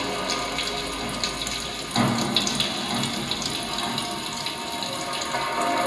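A crackling, watery fizz of many small sharp pops over faint steady tones, with a fuller, lower rush coming in about two seconds in. It is experimental space-ambient sound art made with popping candy, a straw, a knife and altered kitchen utensils.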